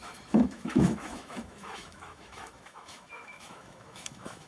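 A dog gives two short, loud barks in quick succession, about half a second apart.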